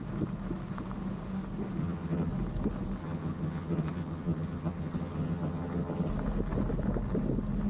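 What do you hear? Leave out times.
Riding an electric bike: wind on the microphone over a steady low hum of motor and tyres.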